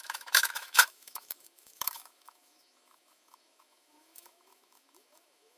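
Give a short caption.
Hand tools and a wooden board being handled on a workbench while marking out.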